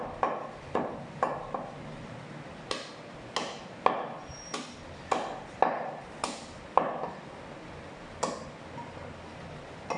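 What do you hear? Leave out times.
Meat cleaver chopping goat meat on a round wooden chopping block: sharp chops in quick runs of several strokes with short pauses between.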